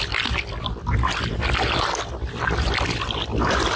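Hands splashing and churning in shallow, muddy water, with several sharp splashes at irregular intervals over a low steady rumble.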